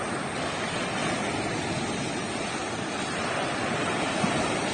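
Sea surf: small waves breaking and washing up a sandy beach in a steady rush.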